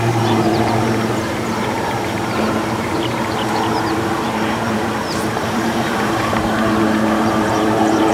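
Agricultural spray biplane's piston engine and propeller droning steadily, growing a little louder in the second half as the plane approaches low over the field.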